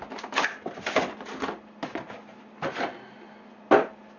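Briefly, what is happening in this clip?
Cardboard graphics-card packaging being handled: the box is slid out of its printed cardboard sleeve with rustling, scraping and several knocks of cardboard on a wooden desk.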